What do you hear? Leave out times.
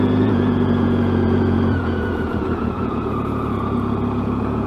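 Motorcycle engine running at low revs on the move, with a whine that slowly falls in pitch as the bike eases off.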